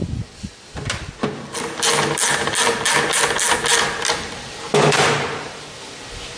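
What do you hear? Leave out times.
Small metal hardware being handled: scattered clicks, clinks and short scrapes as an aluminium strap clamp and its bolt and nut are fitted around a plastic coolant overflow bottle.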